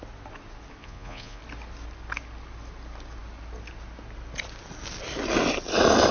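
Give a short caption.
Close-miked eating: chopsticks clicking against a glass dish and soft chewing.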